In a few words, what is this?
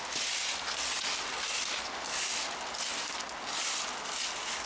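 footsteps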